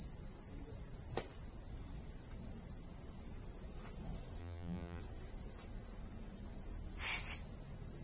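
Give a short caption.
Steady high-pitched drone of night insects.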